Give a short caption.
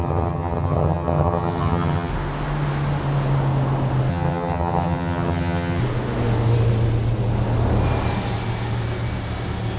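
Road traffic on a city street.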